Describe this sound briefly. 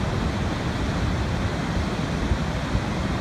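Waterfall.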